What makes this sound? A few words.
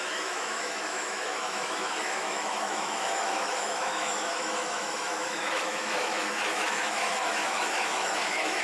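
torch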